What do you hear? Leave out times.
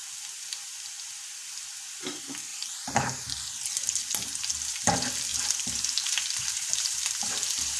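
Sliced onions and julienned ginger sizzling in hot oil in a nonstick frying pan.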